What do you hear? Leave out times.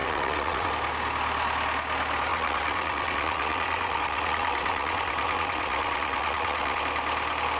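1967 Farmall 504's four-cylinder diesel engine idling steadily.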